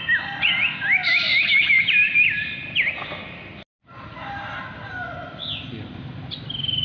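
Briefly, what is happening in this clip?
Common ioras singing.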